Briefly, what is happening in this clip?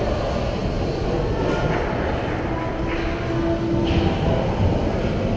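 Ice rink ambience: a steady low rumble with faint, distant voices and scattered scrapes.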